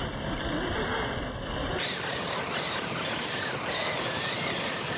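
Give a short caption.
Two Losi LMT RC mega trucks driven hard on gravel: their electric motors whine up and down with the throttle over the crunch and spray of tires spinning and sliding on loose stones.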